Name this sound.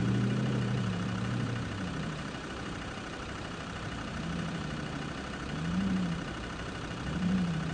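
SUV engine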